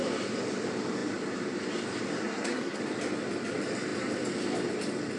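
Steady low background hum with a haze of noise, and a couple of faint ticks, one midway and one near the end.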